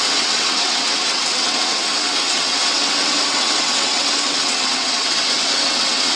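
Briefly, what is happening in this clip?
Electric mixer grinder with a steel jar running steadily, grinding dried mahua flowers with roasted cashews, almonds and sesame seeds.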